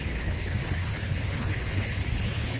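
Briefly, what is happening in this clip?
A steady low road-traffic rumble.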